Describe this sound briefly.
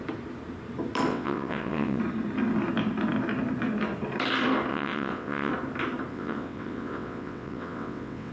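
A glass marble rolling and clattering through a wooden Cuboro marble run, several runs in turn: each begins with a sharp clack and goes on as a rattling roll through the grooves and tunnels.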